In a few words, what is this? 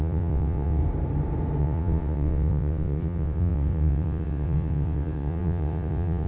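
car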